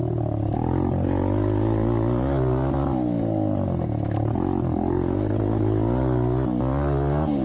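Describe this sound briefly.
Honda CRF150F's single-cylinder four-stroke engine, its exhaust baffle removed, being ridden hard: the revs rise and fall over and over with throttle and gear changes.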